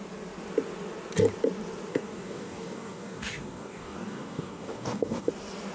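Honey bee colony humming steadily in an open hive box, with several short knocks partway through, loudest about one and a half seconds in and again near five seconds.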